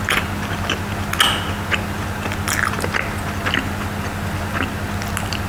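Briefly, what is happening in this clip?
Close-miked chewing and biting of a rice and rendang meal.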